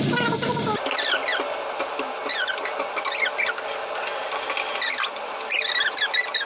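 Beef cubes searing in hot oil and garlic in a pot, with a run of short, falling squeaks and chirps over a faint hiss as moisture from the meat hits the hot oil.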